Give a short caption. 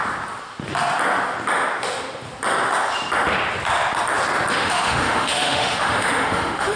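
Table tennis ball clicking sharply off bats and the table in rallies, with people's voices in the hall.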